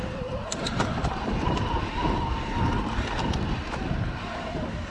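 Electric mountain bike ridden fast down a dirt trail: a steady rumble of tyres on dirt and wind on the microphone, with the motor's whine wavering up and down in pitch. A few sharp rattles come from the bike over bumps.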